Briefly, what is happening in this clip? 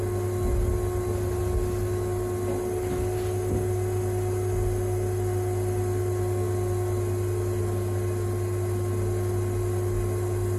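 Electric potter's wheel motor running with a steady hum as the wheel spins, while a sponge held against the wet clay bowl soaks up water, with a few light knocks along the way.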